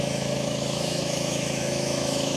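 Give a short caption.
EUY 1500 W electric bike's motor humming steadily at an even cruising speed, with wind and tyre noise.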